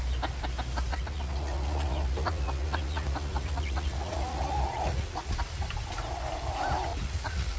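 Long-tailed white rooster clucking, with two longer drawn-out calls past the middle, over a steady low rumble of wind on the microphone.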